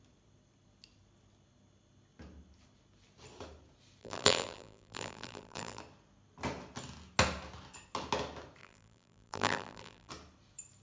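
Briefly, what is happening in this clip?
Gloved hands handling a plastic jerrycan and small items on a hard tabletop.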